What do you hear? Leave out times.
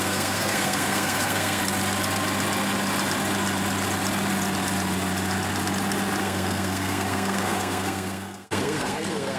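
Kubota combine harvester's diesel engine and machinery running steadily under load as it harvests rice in soft mud: a loud, even hum with a slight pulsing throb.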